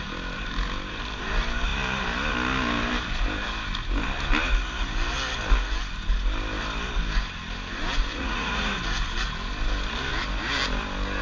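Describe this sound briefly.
Dirt bike engine revving up and down continuously as the rider climbs through the gears and backs off over rough trail, with other bikes running close ahead.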